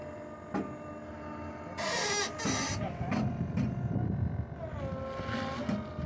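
Battery-powered Sherpa 100ECO mini skid steer's electric motor and hydraulics whining steadily while its arm lifts a concrete block held by a vacuum lifter. A sharp click comes about half a second in, a loud burst of hiss around two seconds in, and the whine drops in pitch near the end.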